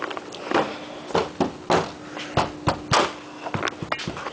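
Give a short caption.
Interior door being handled: a series of sharp knocks and clunks from the door and its knob.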